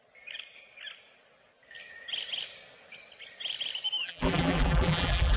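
Small songbirds chirping and trilling in short high phrases. About three-quarters of the way through, a sudden loud, harsh blast of noise cuts in and drowns them out.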